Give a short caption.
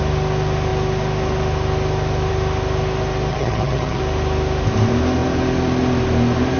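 Inside an Alexander Dennis Enviro200 single-deck bus under way: the diesel engine runs steadily.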